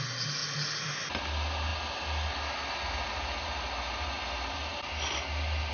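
Hot air rework station blowing a steady stream of hot air, at air setting 4 and 240 degrees, over a phone's charging connector to melt its solder, with a low fan hum. About a second in there is a click and the hum deepens.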